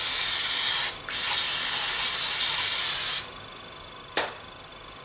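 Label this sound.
spray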